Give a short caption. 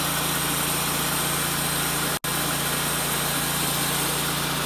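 The 35 HP engine of a Hud-Son Oscar 336 Pro bandsaw mill, just started.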